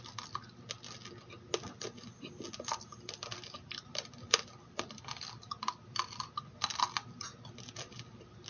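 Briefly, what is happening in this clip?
Raw rice grains crunching between the teeth while chewing.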